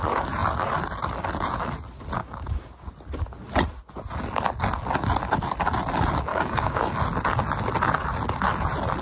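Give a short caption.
Fast, close-up ASMR hand sounds: fingers rubbing and scratching right at the microphone, mixed with unintelligible whispered mouth sounds.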